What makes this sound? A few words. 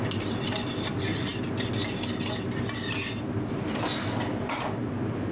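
spoon in saucepan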